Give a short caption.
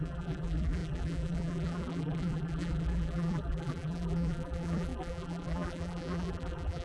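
Street traffic below the rooftop: a steady hum of vehicle engines.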